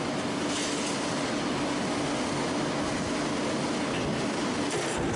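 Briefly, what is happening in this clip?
Sheet-metal stamping press running with a large stamping die.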